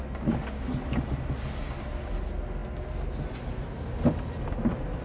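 Low, steady rumble of a 2004 Chevy Avalanche's 5.3 L V8 and its road noise inside the cab while driving slowly, with a few short knocks.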